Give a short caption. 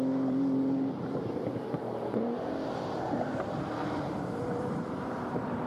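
Touring race car engines running hard at speed around the circuit.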